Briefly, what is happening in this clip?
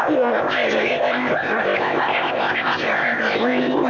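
Several people talking over one another in a steady chatter of voices, as a small crowd of guests reacts to a joke.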